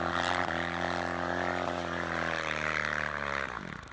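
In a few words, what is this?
dirt bike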